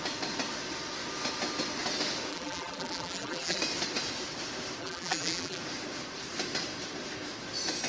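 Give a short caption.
Cars of a double-stack container freight train rolling past, with a steady rumble and hiss of steel wheels on rail.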